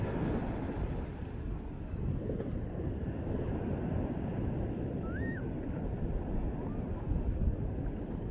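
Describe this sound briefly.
Ocean surf washing steadily onto a sandy beach, with wind on the microphone.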